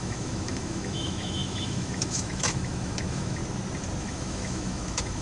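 Steady low hum of a car's engine and road noise heard inside the cabin as the car moves slowly through city traffic, with two sharp clicks from inside the car.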